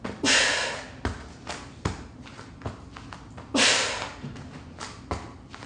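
A woman breathing out hard twice with effort, about half a second in and again about three and a half seconds in, while doing plank up-downs. Between the breaths come soft thumps of her hands and forearms landing on an exercise mat.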